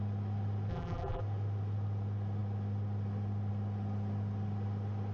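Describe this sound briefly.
Cabin drone of a small propeller aircraft's engines in cruise flight.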